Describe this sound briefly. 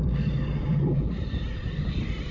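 Fishing reel's drag buzzing as a hooked Spanish mackerel runs and strips line, over the steady hum of the jet ski's engine.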